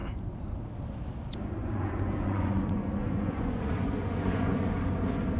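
A distant engine droning steadily, growing louder about one and a half seconds in, with a few light clicks over it.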